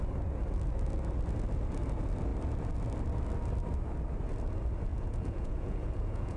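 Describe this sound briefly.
Motorcycle engine running steadily while riding, under heavy wind rumble on the bike-mounted camera's microphone.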